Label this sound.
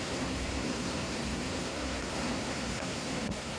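stream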